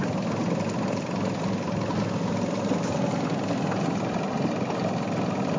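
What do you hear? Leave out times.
Motorboat engine running steadily as the boat moves along: an even, low drone.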